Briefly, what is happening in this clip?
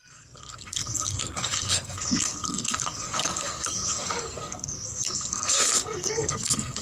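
Fingers squishing and mixing watery panta bhat (soaked rice) with fried vegetables on a steel plate: many small, irregular wet clicks and squelches.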